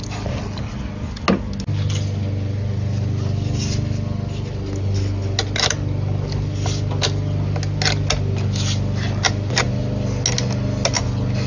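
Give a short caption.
Metal hand tools clicking, tapping and scraping on a car battery's terminal clamp as a flat-head screwdriver and an 8mm wrench work it loose, in scattered sharp clicks.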